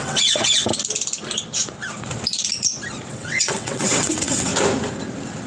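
Pet lovebirds chirping in short high calls, with wing flapping and a few sharp knocks among them.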